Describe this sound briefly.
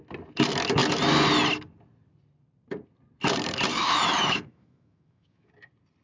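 Power ratchet on a long extension spinning out the 14 mm engine-mount bolts.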